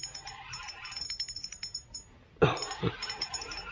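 Light spinning reel clicking rapidly as line is cranked in against a freshly hooked fish. Two brief louder sounds with falling pitch break in about two and a half and three seconds in.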